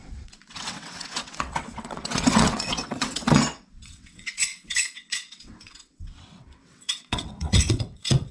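Hard metal clinks, knocks and scrapes of tools and parts against a mixer tap and sink, in a dense run about two and a half to three and a half seconds in, sparser after, and louder again near the end.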